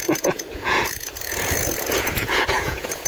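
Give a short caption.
Spinning reel on an ultralight ice-fishing rod clicking irregularly as it is worked against a hooked fish.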